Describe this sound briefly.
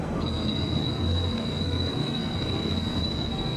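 Mitsubishi Crystal Mover light-rail train standing at the platform, with a steady low hum of its running equipment.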